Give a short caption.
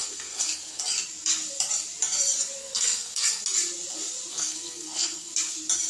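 Diced food sizzling as it is stir-fried in a frying pan, with a utensil scraping and tapping against the pan in quick, uneven clicks.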